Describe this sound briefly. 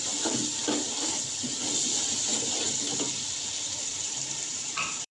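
Onion-and-spice masala sizzling in hot oil in a metal pot as it is fried down.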